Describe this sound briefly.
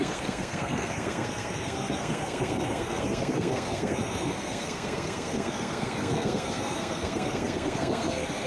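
Wind buffeting the microphone in gusts over the wash of waves breaking on a beach.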